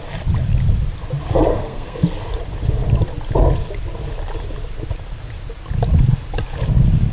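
Muffled underwater noise picked up through a camera's waterproof housing: a low rumble of moving water with a few short swishes and surges.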